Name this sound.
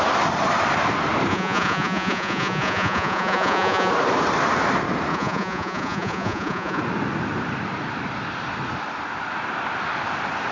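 ambient noise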